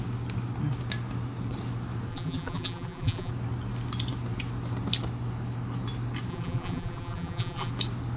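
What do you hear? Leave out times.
Eating sounds: a metal spoon and chopsticks clicking against a ceramic bowl of chicken ginseng soup at irregular moments, with chewing, over a steady low hum.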